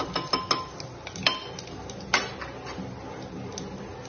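A metal spoon clinking against an aluminium pressure cooker while stirring spices frying in oil: a quick run of ringing clinks in the first second, then two more single clinks about one and a half and two and a half seconds in.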